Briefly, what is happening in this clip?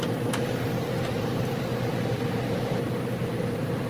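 Semi truck's diesel engine idling steadily, with a couple of faint clicks.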